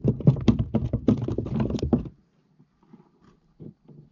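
A small bass flopping on the plastic floor of a kayak: a fast run of loud thumps and slaps for about two seconds, stopping suddenly, followed by a few faint taps.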